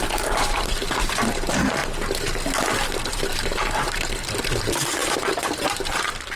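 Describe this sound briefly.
Rubbish being picked up from a stone campfire ring: irregular clinks, crunches and rattles of cans and glass.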